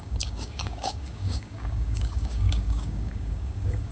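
A person chewing a mouthful of fried chicken and biryani, with many short wet clicks from the mouth in quick succession over a low steady rumble.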